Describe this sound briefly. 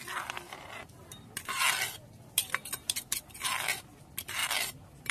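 Metal spoon scraping around the inside of an earthenware mortar, scooping out pounded noodle salad.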